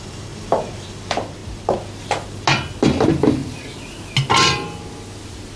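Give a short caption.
Metal saucepan, lid and bowl clinking and clanking as nettles are handled and tipped into the pan.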